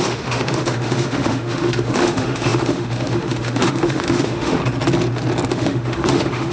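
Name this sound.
rock tumbler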